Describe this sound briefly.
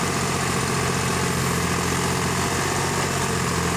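Deutz-Fahr tractor's diesel engine running steadily while it drives the hydraulics of a rear-mounted BULL backhoe digging soil.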